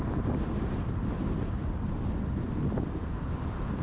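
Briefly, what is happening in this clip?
Steady wind rumble buffeting the microphone of a camera moving along a street, with the travel noise of the vehicle carrying it underneath.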